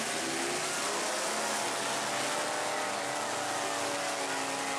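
Demolition derby cars' engines running hard and revving over a loud, steady din, one engine note climbing gradually through the middle.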